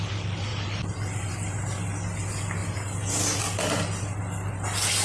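Curry gravy bubbling in a steel kadai over a steady low hum. A brief clatter comes a little over two and a half seconds in as the glass lid comes off, and the bubbling gets louder about four and a half seconds in.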